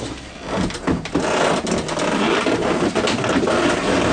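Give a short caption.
Rustling and scuffing of a person clambering up into the high cab of a Pinzgauer off-road truck.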